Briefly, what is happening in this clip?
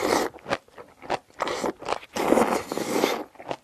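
Close-miked eating of spicy braised seafood with bean sprouts: crunchy chewing with many quick clicks, broken by several long slurps as mouthfuls are drawn in from chopsticks.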